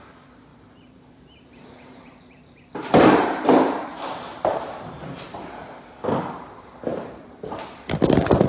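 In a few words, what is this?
drywall knife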